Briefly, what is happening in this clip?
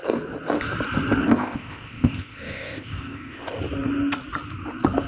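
Close-up crunching of a crisp white tapioca cracker (kerupuk) being bitten and chewed, with irregular sharp crunches.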